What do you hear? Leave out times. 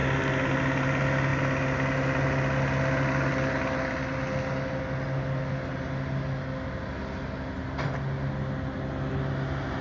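Intermodal freight train's spine cars loaded with trailers rolling past.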